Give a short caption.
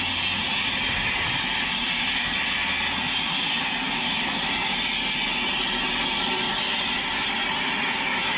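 Unrebuilt Bulleid West Country class Pacific steam locomotive pulling a train away.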